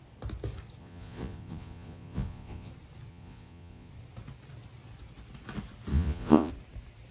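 Goat kids' hooves tapping and thumping on the barn floor in scattered, irregular steps, with a sharper knock near the end.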